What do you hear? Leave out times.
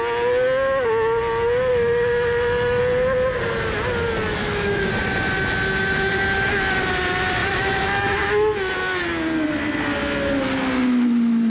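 Yamaha YZF-R6 inline-four engine at racing speed, its pitch rising through the gears with brief steps at the shifts and falling away under braking and downshifts, over and over through the corners, with a loud rushing noise beneath it.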